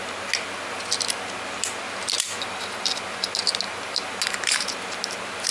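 Irregular small metallic clicks and scrapes from a 5-pin AH vending machine lock cylinder and picking tools being handled in the fingers, loudest near the end.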